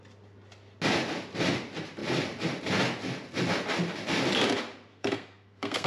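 Plastic water pipe scraping and rubbing against the wall as it is pushed and worked into place, in rough repeated strokes about twice a second for several seconds, then two short scrapes near the end.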